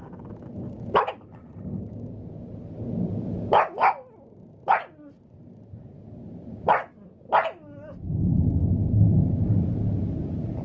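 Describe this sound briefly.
Pug barking in short, sharp single barks and quick pairs, about ten in all, set off by thunder.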